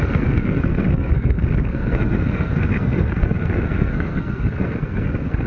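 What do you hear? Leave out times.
Heavy wind noise on the microphone over a Honda CB500's parallel-twin engine running at speed on track.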